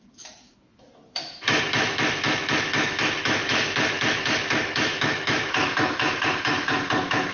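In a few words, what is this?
hammer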